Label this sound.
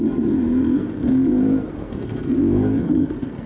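motorcycle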